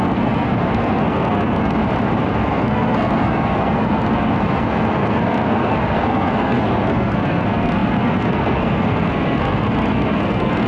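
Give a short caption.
Steady rushing noise inside the passenger cabin of an N700-series Shinkansen running at high speed through a tunnel.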